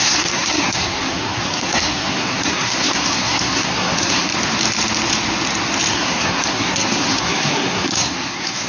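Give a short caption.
Hands unpacking a cardboard parcel and handling a product in clear plastic wrap: crinkling and rustling plastic film with scattered clicks and knocks of cardboard.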